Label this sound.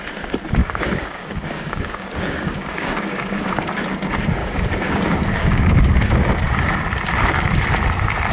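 wind noise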